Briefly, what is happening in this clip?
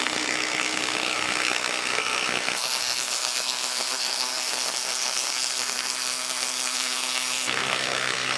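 Milwaukee M12 Fuel impact driver running continuously under load, driving a long screw into a tough wood round.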